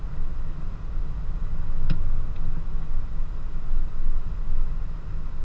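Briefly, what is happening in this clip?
Car driving, heard from inside the cabin: a steady low rumble of road and engine noise, with about four short, sharp knocks scattered through it.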